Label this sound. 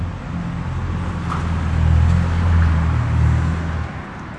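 engine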